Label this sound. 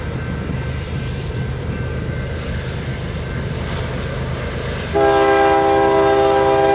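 locomotive horn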